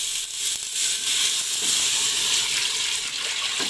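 Water being poured into a pressure cooker onto chicken pieces frying in oil, a steady splashing and sizzling.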